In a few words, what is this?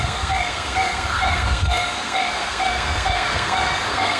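crossing bell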